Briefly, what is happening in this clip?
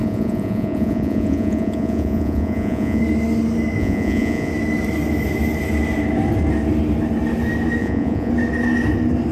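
Bombardier Flexity Outlook tram's electrical equipment giving a steady low hum over a rumble.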